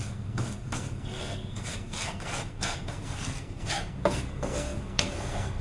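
Wooden spatula scraping across a nonstick pan, stirring milk powder and sugar in hot ghee in quick repeated strokes, about two a second: the dry mix being worked together at the start of homemade condensed milk.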